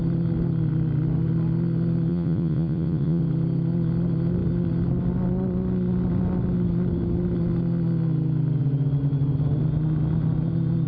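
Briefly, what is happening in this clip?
Quadcopter's brushless motors and propellers running, heard from a camera mounted on the frame: a loud, steady buzz whose pitch wavers a little now and then.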